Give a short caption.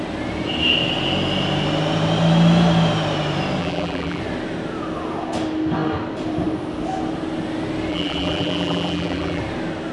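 Okuma L200 CNC lathe running, its spindle turning the chuck: a steady machine hum with a few sharp clicks.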